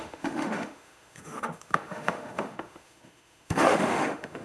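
Hands and plastic Play-Doh tools knocking and rubbing on a tabletop: a few light clicks and scrapes, then a sharp knock about three-quarters of the way in and a brushing sound as a hand sweeps across the table.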